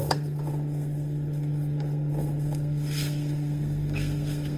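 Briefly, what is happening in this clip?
Small hard objects clinking and tapping as tools and parts are handled on a workbench.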